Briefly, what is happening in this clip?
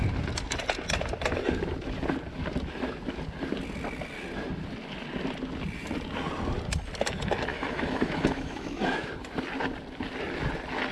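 Mountain bike riding along a dirt forest singletrack: knobby tyres rolling over packed earth, roots and stones, with frequent rattles and knocks from the bike over a low rumble.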